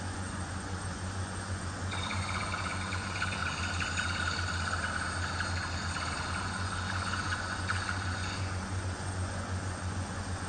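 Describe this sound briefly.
Heavy engine of a rescue drilling rig running steadily with a deep, even drone.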